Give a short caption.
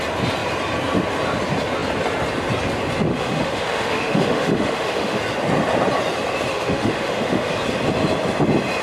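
CSX double-stack intermodal freight train passing.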